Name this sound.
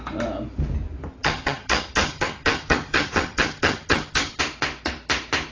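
hammer tapping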